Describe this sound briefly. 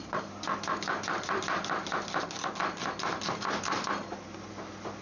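A chef's knife slicing a red onion on a cutting board.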